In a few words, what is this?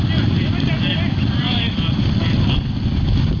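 motorcycle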